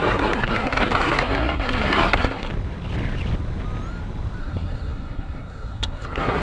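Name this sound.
wind noise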